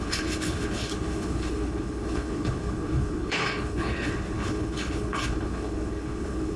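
Kitchen clatter: a few light knocks, then a sharp clack a little past halfway, over a steady low hum.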